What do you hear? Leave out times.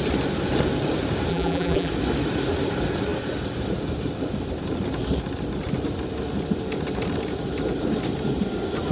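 Nishitetsu Kaizuka Line electric train running, heard from inside the carriage: a steady rumble of wheels on rail.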